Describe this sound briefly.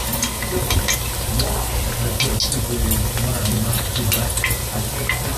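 Chicken wings frying in hot oil in a pot: a steady sizzle with scattered crackles and pops of spitting oil.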